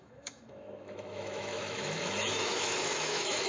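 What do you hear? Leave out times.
Bench drill press with a step drill bit cutting through 5 mm steel plate.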